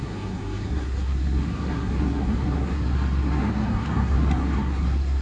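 Steady low outdoor rumble, with a couple of faint crunches about four seconds in as a cat chews dry kibble from a plastic bowl.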